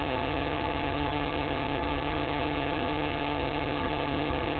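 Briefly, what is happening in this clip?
Steady electrical hum, several unchanging tones at once, with a few faint ticks here and there.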